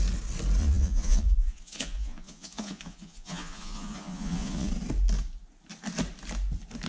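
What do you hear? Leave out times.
Cardboard shipping box being opened and handled: irregular thumps, scrapes and knocks, with rustling of crumpled paper packing.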